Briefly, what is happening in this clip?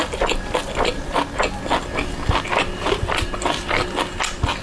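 Close-miked eating of spicy braised beef ribs: biting, chewing and crunching, with the meat pulled apart by gloved hands.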